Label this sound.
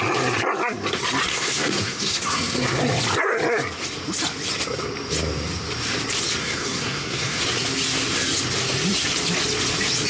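dog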